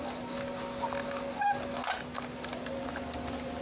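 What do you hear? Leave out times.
Handling noise of a Konica POP 35 mm compact film camera.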